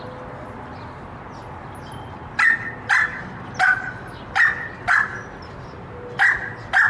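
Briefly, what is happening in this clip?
American bully dog barking.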